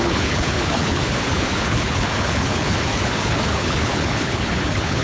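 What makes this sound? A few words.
waterfall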